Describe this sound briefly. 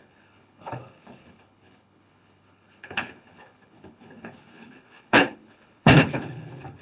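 Knocks and bangs of a wooden battery-box lid being handled and lifted off: a few light knocks.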